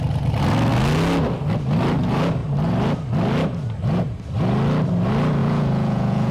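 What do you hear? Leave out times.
Rock bouncer engine revving hard, its pitch rising and falling again and again as the throttle is worked on and off during a rock hill climb.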